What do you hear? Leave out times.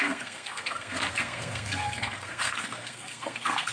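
A carp-like fish being scaled and rubbed clean in water in a stainless steel sink: irregular scraping and splashing strokes.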